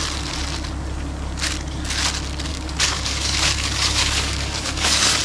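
Clear plastic bag rustling and crinkling as it is handled with honeycomb inside, over a steady low hum.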